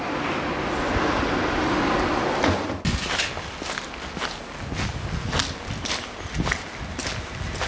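Footsteps of a person walking on a paved street, about two steps a second, starting about two and a half seconds in. Before them, a rushing noise swells and then cuts off suddenly.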